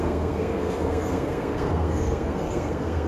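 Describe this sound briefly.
Moscow metro train running between stations, heard from inside the car: a steady rumble and hum of wheels and motors.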